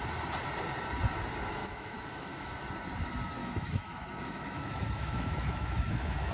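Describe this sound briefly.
Diesel engines of farm machinery running, a low, uneven rumble with a faint steady whine above it.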